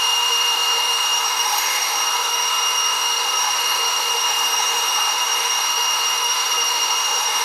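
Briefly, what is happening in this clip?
Desktop CNC router running: a steady high-pitched whine with a hiss, holding even throughout.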